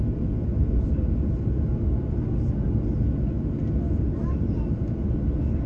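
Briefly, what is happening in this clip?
Cabin drone of a Boeing 737-700 taxiing, its CFM56-7B engines at low thrust.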